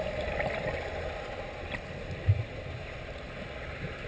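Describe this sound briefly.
Muffled underwater water noise heard through a GoPro Hero 2's waterproof housing: a steady wash with scattered short knocks.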